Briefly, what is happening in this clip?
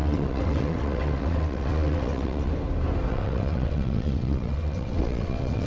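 Suspended family roller coaster (Zamperla Air Force 5) in motion on its steel track: a steady, loud low rumble of the wheels running along the rails.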